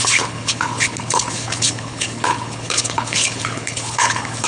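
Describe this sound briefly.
Pickleball rally at the net: paddles strike the perforated plastic ball over and over in sharp pocks, mixed with short squeaks of shoes on the hard court and a steady low hum underneath.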